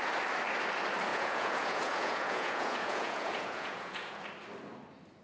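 Audience applauding: many hands clapping at full strength, then dying away over the last two seconds or so.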